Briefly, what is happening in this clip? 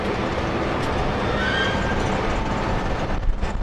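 Steady airport ramp noise.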